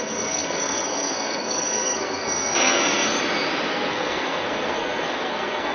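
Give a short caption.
Class 37 diesel locomotive, with its English Electric V12 engine, drawing in and stopping.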